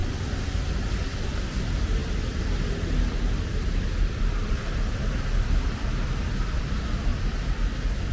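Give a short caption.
Steady city street traffic noise, mostly a low hum of vehicle engines and tyres with no single event standing out.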